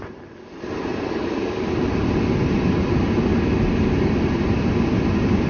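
A Cat 336F hydraulic excavator's diesel engine runs with a steady heavy rumble as it works a demolition rubble pile. The sound drops out briefly just after the start.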